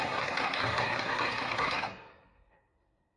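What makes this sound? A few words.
impact wrench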